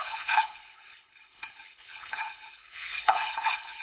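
Wooden spatula stirring and scraping spices being roasted in a pan: coriander seeds, dal, dried red chillies and curry leaves. It comes as faint short bursts of rustling with a few clicks and quiet pauses between them.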